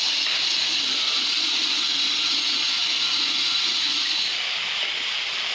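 Steady hiss, a little quieter about four and a half seconds in.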